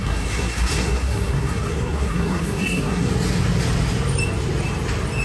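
Street traffic: vehicle engines running and passing in a steady low rumble, with a few short high peeps.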